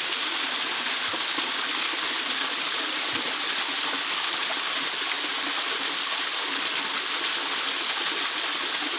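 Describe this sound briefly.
Small waterfall pouring into a shallow rocky pool: a steady, unbroken rush of splashing water.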